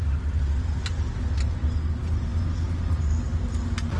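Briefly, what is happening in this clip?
Steady low rumble of motor traffic close by.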